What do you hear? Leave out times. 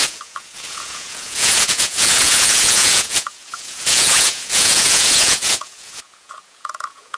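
Petrol chainsaw carving a fresh pine log.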